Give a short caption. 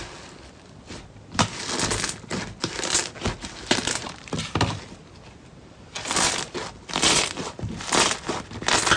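Hands kneading and squeezing slime, giving sparse, sharp wet pops and clicks.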